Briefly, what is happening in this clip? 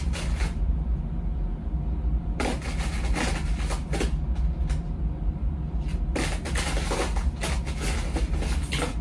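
Costume jewelry pieces, beads and chain clicking and rattling as they are handled and sorted.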